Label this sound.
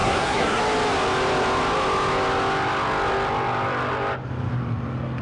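drag car engine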